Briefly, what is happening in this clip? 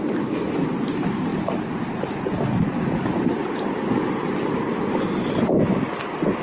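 Breeze buffeting the built-in microphone of a phone.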